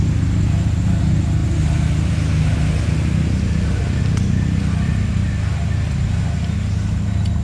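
Steady low motor hum with a few faint clicks.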